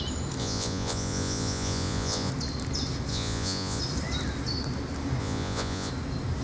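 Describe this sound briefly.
Songbirds singing repeated high phrases over a steady low outdoor rumble.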